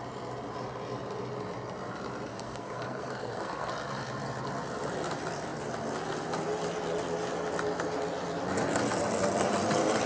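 HO-scale brass model DF50 diesel locomotive and its train running on the track: a steady whirring motor-and-wheel rattle with light clicks from the rail joints. It grows louder about eight and a half seconds in as the train passes close by.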